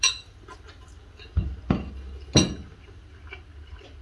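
A metal fork clinking against a bowl, once about a quarter second in and again about two and a half seconds in, with a couple of duller knocks in between.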